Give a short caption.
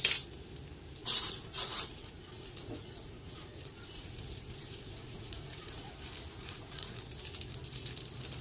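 Small clear plastic bag crinkling in the hands as it is opened.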